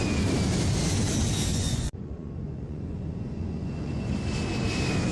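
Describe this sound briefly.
Jet airplane engine noise: a loud rush that swells, with a high whine sliding slowly down in pitch.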